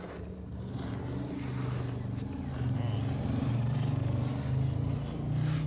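Low, steady engine hum that swells to its loudest about four seconds in, over a buffalo being hand-milked into a steel bucket, the milk jets squirting into the milk.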